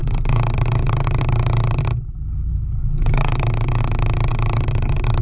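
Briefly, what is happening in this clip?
The RIB's outboard motor running steadily, with a low drone and higher steady tones.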